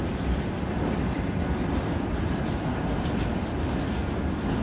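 Freight wagons rolling past on the tracks: a steady heavy rumble with irregular wheel clicks and clatter over the rail joints.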